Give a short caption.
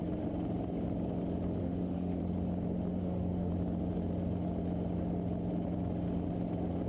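Robinson R22 helicopter's piston engine and main rotor running steadily at flying speed, a loud, even hum with a strong low tone, heard from inside the small bubble cabin.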